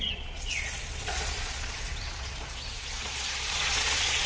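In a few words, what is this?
frying food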